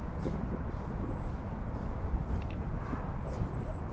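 Footsteps on sandy ground, about one step a second, over a steady low rumble of outdoor background noise.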